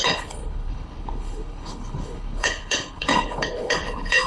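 Metal knife clinking against a cut-glass cake stand while slicing a sponge cake: two light clicks near the start, then a run of about half a dozen short, ringing clinks in the second half.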